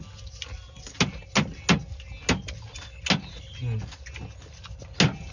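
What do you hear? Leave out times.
A cleaver chopping roast duck on a round wooden chopping board.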